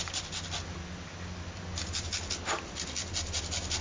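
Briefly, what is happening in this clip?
Garlic cloves rubbed back and forth on a flat metal hand grater to make a purée.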